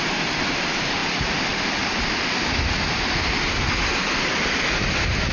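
Steady rush of a mountain stream and small waterfall in the gorge below. From about halfway through, low gusts of wind buffet the microphone, strongest near the end.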